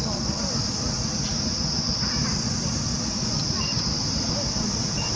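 Steady high-pitched drone of an insect chorus, with a low rumble underneath and a few brief high peeps.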